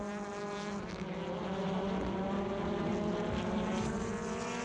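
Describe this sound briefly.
BTCC touring cars accelerating one after another out of the Druids hairpin. Their 2.0-litre turbocharged four-cylinder engines rev up through the gears, over and over, each rising note cut off by an upshift.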